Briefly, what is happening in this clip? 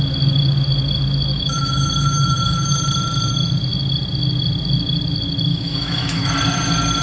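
A telephone ringing.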